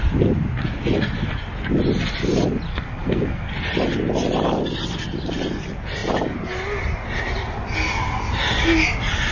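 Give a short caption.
A runner's heavy breathing close to the microphone while running, repeated breaths over a steady low rumble.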